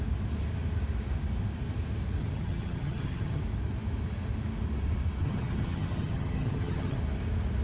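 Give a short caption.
Mixed freight train's cars rolling past, a steady low rumble.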